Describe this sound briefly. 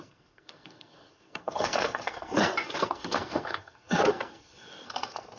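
Hard objects clinking and scraping against one another, metal-sounding.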